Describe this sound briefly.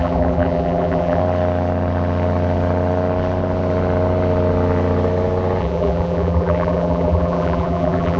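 Heavy earthmoving machine's diesel engine running steadily, its pitch holding nearly constant.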